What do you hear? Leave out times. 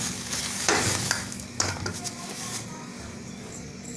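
Kitchen handling noise.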